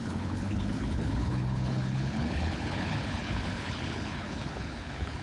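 A passing engine hum, loudest about two seconds in and then fading, over the steady hiss of rain.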